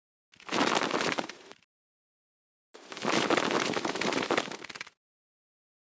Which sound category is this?
Sound effects > Animals